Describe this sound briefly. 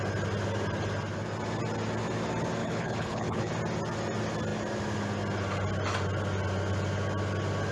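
Radio-controlled 1:10 scale model Claas Xerion tractor driving while pulling a trailer, giving a steady engine-like hum.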